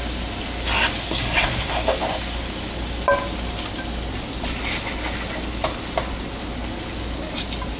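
A serving spoon scraping in a nonstick karahi and lifting fried chicken onto a ceramic plate, with light scrapes and taps. One sharp clink rings on the plate about three seconds in.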